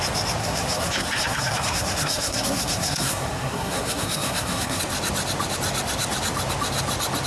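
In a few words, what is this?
knife whittling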